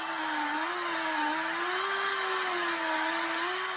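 Pneumatic rotary buffer running at speed with a wool pad, a steady whine over air hiss, while the spinning pad is cleaned of old compound against a pad-cleaning spur. The whine drops in pitch and stops near the end as the buffer is let off.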